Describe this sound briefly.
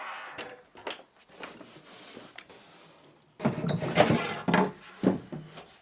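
A run of workshop power-tool sounds.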